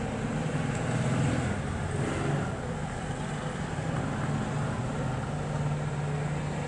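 Steady low rumble of a running engine or motor, with a pitched hum that grows a little stronger near the end.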